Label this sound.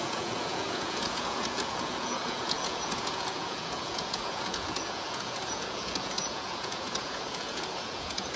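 model train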